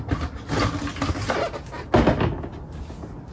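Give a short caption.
A clear plastic tub being handled and set down on a plastic bucket lid.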